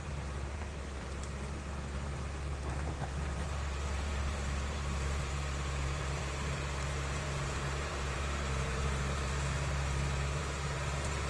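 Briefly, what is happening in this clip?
Caterpillar D4C crawler dozer's diesel engine running steadily under load as the dozer pushes soil with its blade.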